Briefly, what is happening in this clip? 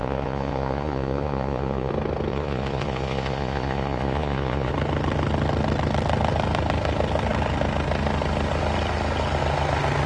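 Agusta A109 Power twin-engine helicopter coming in to land, its rotor and engine sound growing steadily louder as it approaches.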